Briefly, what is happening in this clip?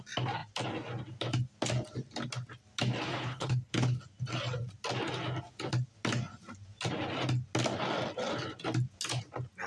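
Tech Deck fingerboard being flipped, landed and rolled on a tabletop: a long irregular run of sharp clicks and clacks, with stretches of rolling noise between them.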